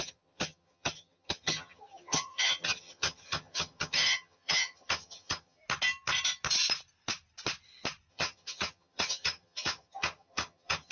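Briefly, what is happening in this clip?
Blacksmith's hand hammer striking red-hot steel held on an anvil, forging a rod flat into a spear blade.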